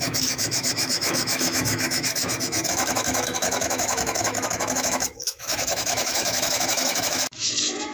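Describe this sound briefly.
Quick back-and-forth hand sanding on the bare die-cast metal body of a toy ambulance, a dry rubbing rasp.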